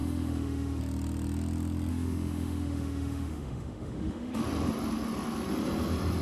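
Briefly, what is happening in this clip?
Quad bike engines running and revving.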